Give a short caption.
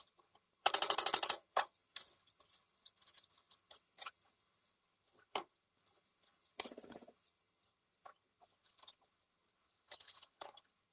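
Leather and small metal hardware being handled while a sheath is put together: scattered light clicks and taps.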